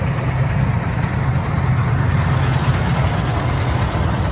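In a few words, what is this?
tank engine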